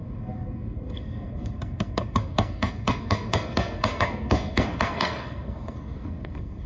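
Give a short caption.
Farrier's driving hammer nailing a steel horseshoe onto a hoof: a few light taps to start the nail.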